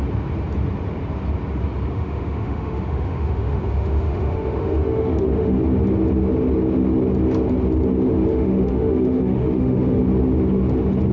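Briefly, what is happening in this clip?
Dash 8 Q400's twin turboprop engines and propellers droning steadily, heard from inside the cabin.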